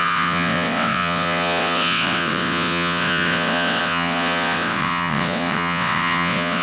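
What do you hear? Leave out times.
Drift car being driven sideways.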